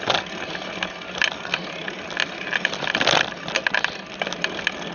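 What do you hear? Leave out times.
Specialized Stumpjumper mountain bike rolling over dirt singletrack and leaf litter, heard through a camera mounted on its frame.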